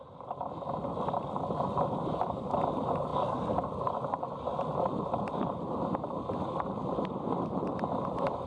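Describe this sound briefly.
Wind rushing over the microphone while a cyclocross bike rattles over rough ground, with frequent knocks and clicks.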